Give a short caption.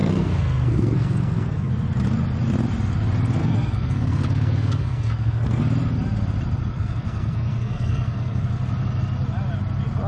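Small engine of a modified off-road lawn tractor revving up and down under load as it climbs over rocks, its pitch rising and falling repeatedly.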